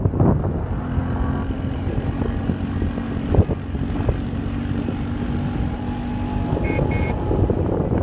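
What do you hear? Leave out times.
Steady rumble of a moving vehicle.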